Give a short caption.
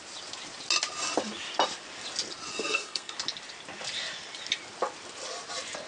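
A utensil stirring and scraping food in a cooking pot, with many scattered clinks and knocks of metal on metal and a few longer scraping strokes.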